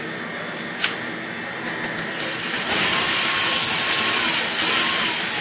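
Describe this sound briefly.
Cordless drill spinning an apple against a peeling blade.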